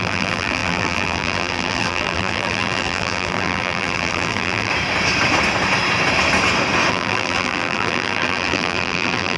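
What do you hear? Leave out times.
Freight train's covered hopper cars and tank cars rolling past close by: a steady noise of steel wheels on the rails with faint regular clicks as the wheels cross the rail joints.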